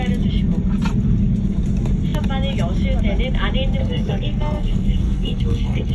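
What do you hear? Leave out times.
Steady low rumble inside the cabin of an Airbus A330 rolling on the ground after landing, from its engines and the rolling of the aircraft, with talking over it.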